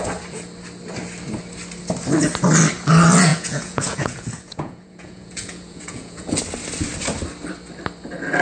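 5- to 6-week-old puppies play-fighting, giving small growls and whines, loudest about two and a half seconds in and again near the end, with light clicks and scuffles from paws on the floor.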